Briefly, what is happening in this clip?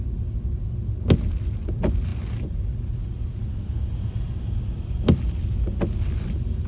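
Steady low rumble of a car driving on wet streets, heard from inside the cabin.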